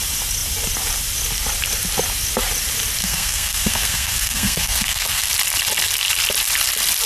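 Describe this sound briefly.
Hot oil sizzling in a cast-iron pan as fried onions are tipped into it with minced garlic.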